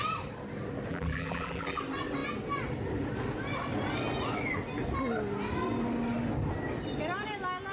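Children playing: several high-pitched children's voices shouting and squealing over one another, with a faint steady hum underneath.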